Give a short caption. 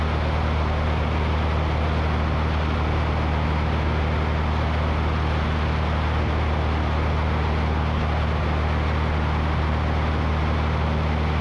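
Light aircraft's engine and propeller running steadily in cruise, heard inside the cabin: a constant low hum with an even rushing hiss over it.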